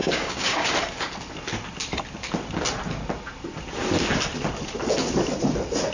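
Ragdoll kittens scampering and wrestling on a sofa: claws scrabbling on the upholstery and soft thuds as they pounce, in irregular short bursts.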